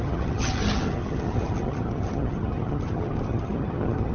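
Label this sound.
train station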